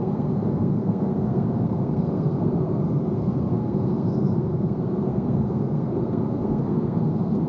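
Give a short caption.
Steady rushing cabin noise inside an Airbus A330-300 airliner.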